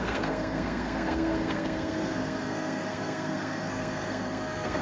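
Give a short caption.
Mini excavator's diesel engine running steadily while the boom and bucket dig, heard from the operator's cab.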